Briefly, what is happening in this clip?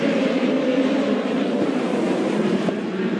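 Engines of several open-wheel dirt-track race cars running together, a dense steady drone whose overlapping pitches waver up and down.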